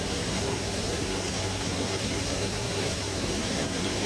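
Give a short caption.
Mooney M20J 201's four-cylinder Lycoming IO-360 engine and propeller running steadily in flight, heard inside the cockpit as a constant drone with a hiss of airflow over the cabin.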